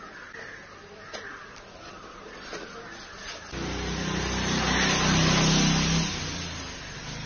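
A motor vehicle's engine cuts in about three and a half seconds in, after faint clicks of handling. It swells with a rushing hiss and then settles to a steady, lower running sound.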